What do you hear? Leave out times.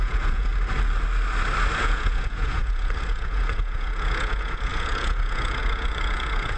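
Go-kart engine running under load as the kart laps the track, its pitch slowly rising and falling, over a heavy steady rumble heard from on board the kart.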